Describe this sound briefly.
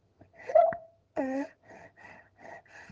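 A baby feeding from a bottle.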